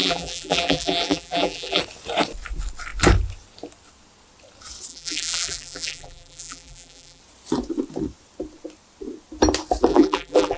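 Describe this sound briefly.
Gloved hands handling the parts of an old metal lamp fixture as it is taken apart: bouts of rubbing and rustling with small clicks and knocks of metal and ceramic parts, in two busy stretches with a pause between.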